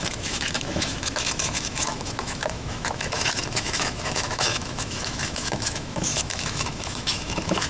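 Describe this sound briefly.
A small piece of paper being folded and creased by hand: irregular crinkling and crackling clicks.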